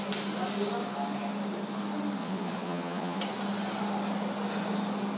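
Wire-feed (MIG) welding arc crackling steadily, with a few sharp spatter pops and a steady hum underneath.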